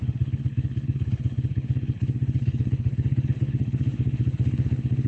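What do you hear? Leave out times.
Small single-cylinder four-stroke pit bike engine running at idle, blipped up and back down with short throttle revs several times.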